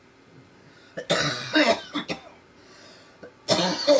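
A person coughing: a bout of several quick coughs about a second in, and another bout starting near the end.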